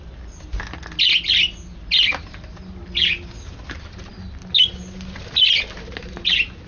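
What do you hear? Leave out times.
A flock of budgerigars chirping and chattering.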